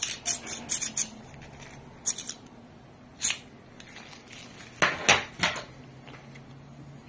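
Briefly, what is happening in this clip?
Scattered clicks and knocks from handling a small aluminum camera tripod and its plastic fittings, with several short bursts of plastic-bag crinkling and rustling.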